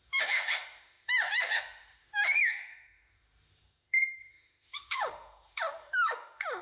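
Young green parakeet calling from its cage: bursts of short chattering calls, a brief pause about three seconds in, then a quick series of short falling squawks at about two a second.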